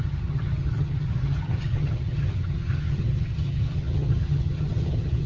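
Wind buffeting the microphone of a moving gravel bike, over a steady low rumble of tyres rolling on a rough dirt road, with a few faint clicks.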